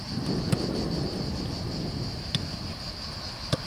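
A steady, high-pitched chorus of insects runs throughout. Over it come three sharp knocks of footballs being kicked on grass, the loudest about a second in, the others near the middle and near the end.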